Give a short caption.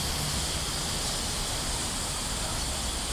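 Steady outdoor ambience: an even hiss with a constant high, insect-like buzz and a low rumble underneath, with no distinct events.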